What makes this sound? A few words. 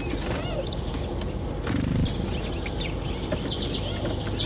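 songbird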